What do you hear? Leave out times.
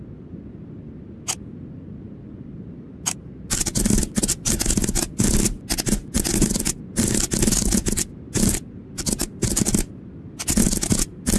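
Computer keyboard typing: quick runs of keystroke clicks with short pauses between them, as lines of code are entered.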